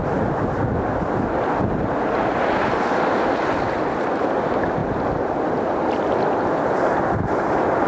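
Sea surf breaking and washing around rocks close to the microphone, a steady rushing with no pause, with wind buffeting the microphone.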